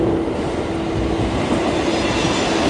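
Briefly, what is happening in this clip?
Commuter train coming into an underground station platform.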